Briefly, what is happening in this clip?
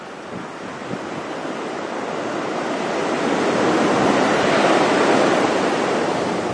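Ocean surf.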